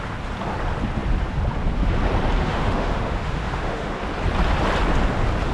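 Wind buffeting the microphone in a gusting low rumble, over small waves lapping on the water.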